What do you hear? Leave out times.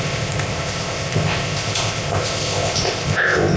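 Wooden chess pieces knocking and clicking on a wooden board as moves are played.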